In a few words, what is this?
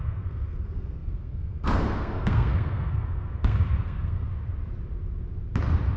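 basketball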